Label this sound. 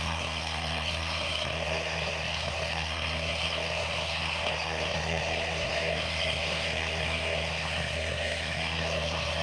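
truck engine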